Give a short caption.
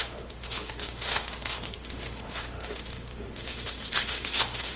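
Trading-card pack wrappers crinkling and tearing open in irregular bursts as packs are opened and cards handled, over a low steady hum.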